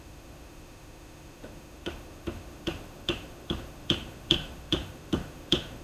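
A small axe tapped down against a wooden block about a dozen times, short sharp knocks about two and a half a second, starting about one and a half seconds in and loudest in the middle.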